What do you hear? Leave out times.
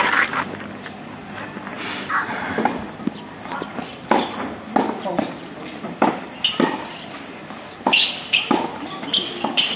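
Tennis balls struck by rackets and bouncing on a hard court during a doubles rally: a series of sharp, irregularly spaced hits, with footsteps on the court between them.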